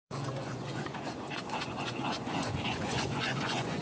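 Bulldog puppy panting in the heat, quick short breaths about three a second.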